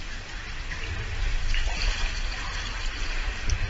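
Water sloshing and trickling around a sea kayak being paddled, with dripping from the paddle blades and a few faint splashes.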